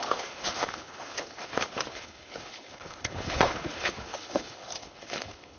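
Dry leaf litter and twigs crackling and rustling underfoot as a person walks through a forest carrying a branch, in a rapid, irregular run of small snaps with a louder snap about three seconds in.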